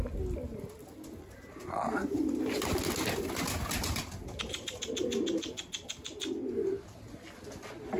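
Homing pigeons cooing in soft low murmurs over and over. A clattering flurry, like flapping wings, comes about two and a half seconds in, followed by a fast, even rattle.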